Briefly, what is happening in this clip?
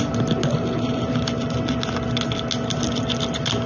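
Small screwdriver backing screws out of the plastic body of an iDog pup toy, with handling of the plastic case: a run of light, irregular clicks and ticks.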